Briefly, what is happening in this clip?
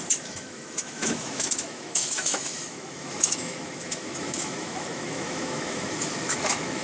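Automatic garment bagging machine at work: short hisses of air and repeated clicks of its mechanism as it wraps shirts in poly film, over a steady hum and the noise of a large hall.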